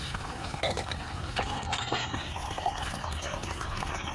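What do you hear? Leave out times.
Water pouring and trickling steadily, with a few light knocks.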